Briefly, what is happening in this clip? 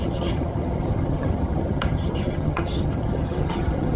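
Chalk writing on a chalkboard: faint scratching with a scatter of light, sharp taps as the chalk strikes the board, over a low steady room hum.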